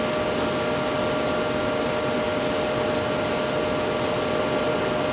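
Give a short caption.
Steady machine noise while lettering is burned into denim: an even hiss with a constant hum, unchanging throughout.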